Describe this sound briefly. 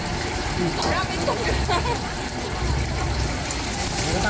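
Gas wok burner running with a steady rushing rumble while egg fried rice is stir-fried in the wok, with a few short metal clinks from the ladle and spatula in the wok.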